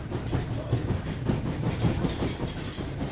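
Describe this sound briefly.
A bed rattling and knocking in quick, irregular jolts as a man's leg shakes with spasticity, over a low steady hum.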